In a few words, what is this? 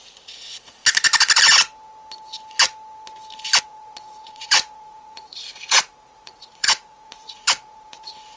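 electric arc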